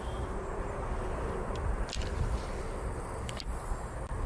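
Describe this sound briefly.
Wind buffeting the microphone, an uneven low rumble.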